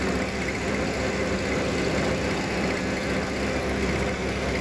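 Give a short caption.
A heavy machine's engine running steadily at idle.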